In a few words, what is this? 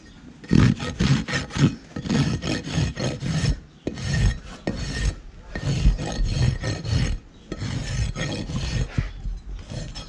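hoof rasp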